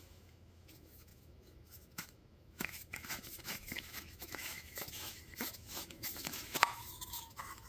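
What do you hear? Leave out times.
Steel lathe tooling, a spindle and a collet, clinking and scraping against metal as it is handled, in several short bouts with sharp clicks and a brief ringing tone.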